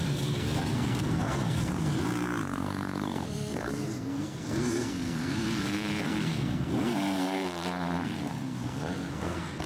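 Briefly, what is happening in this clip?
Motocross dirt bikes ridden on a track, their engines revving up and down with the throttle through the turns, pitch rising and falling continuously.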